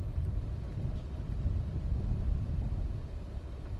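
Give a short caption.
Wind buffeting the microphone: a low, uneven rumble that swells and fades in gusts.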